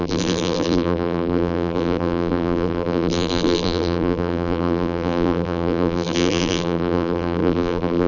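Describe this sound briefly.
Drill press motor running with a steady hum while a Forstner bit drills old glue out of a shaving-brush handle's knot socket.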